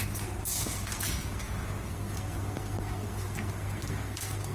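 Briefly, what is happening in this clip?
Cockatiel feeding at a clear plastic seed feeder: irregular sharp little clicks and ticks of its beak cracking seeds and tapping the plastic, a dozen or so scattered over the stretch, over a faint steady hum.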